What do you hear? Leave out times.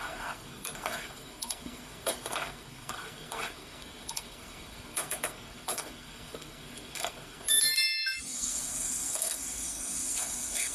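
Metal spoon clinking and scraping against an aluminium cooking pot.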